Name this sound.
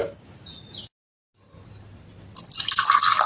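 pouring liquid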